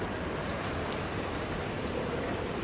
ambient sounds in the Hofburg courtyard